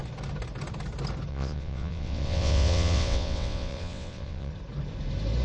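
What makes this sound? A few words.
car engine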